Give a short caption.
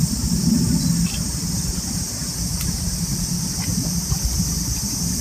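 Chorus of cicadas, a steady high-pitched buzz that goes on without a break.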